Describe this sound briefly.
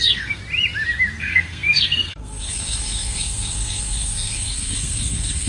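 Birds singing outdoors with quick, bright chirping calls.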